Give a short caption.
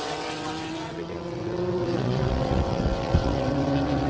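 Modified Nissan VQ37 V6 engines with long-tube headers and aftermarket exhausts pulling hard side by side at full throttle.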